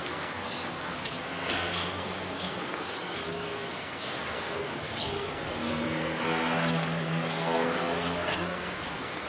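A bird calling: five sharp, high chirps about two seconds apart, each with a fainter falling note just before it.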